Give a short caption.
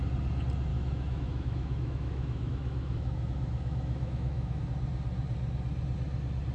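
Ford Mustang's engine idling in Park: a steady, even low hum.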